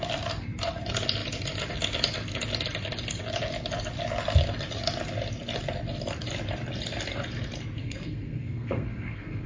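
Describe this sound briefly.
Wash water draining from a mini eyelash and makeup-brush washing machine's drain hose and trickling faintly into a plastic cup.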